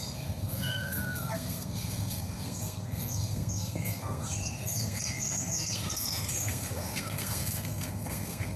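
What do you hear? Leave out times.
Kittens wrestling on long grass.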